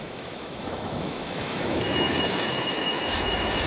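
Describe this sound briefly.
Pay phone ringing.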